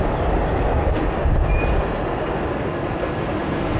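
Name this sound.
train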